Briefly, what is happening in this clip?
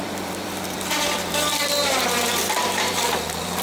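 Tigercat 870C feller buncher running steadily at a distance, with sharp cracks and snaps of pine trunks and branches breaking as trees are cut and pushed over.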